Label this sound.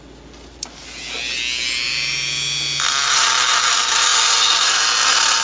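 rotary tool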